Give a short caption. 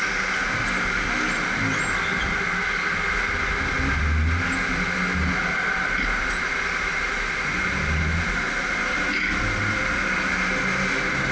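Go-kart running at speed on an indoor track, heard from the driver's seat. The motor's pitch rises and falls through the corners, with a steady higher hum underneath.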